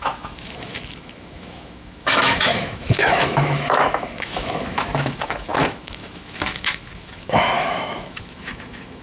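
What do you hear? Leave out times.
A PS4 circuit board being lifted and handled on a silicone work mat.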